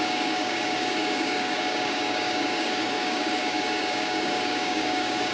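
A steady machine hum and hiss with a faint constant high whine, unchanging throughout.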